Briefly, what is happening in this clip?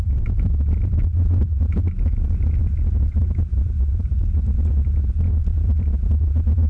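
Chevrolet Silverado pickup driving on a snowy road, heard as a steady, heavy low rumble of road, engine and wind noise picked up by a camera mounted on the outside of the truck.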